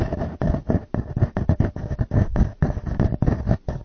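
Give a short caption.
Fingertips and nails rubbing and scratching directly on a handheld recorder's microphone grille, as imitation ear-cleaning: a dense, continuous crackle of close scratches and rustles, heavy in the low end.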